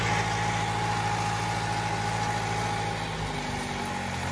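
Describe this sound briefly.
John Deere 2510's four-cylinder diesel engine running steadily while the tractor pulls a hay rake.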